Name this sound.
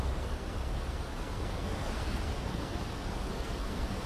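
ocean surf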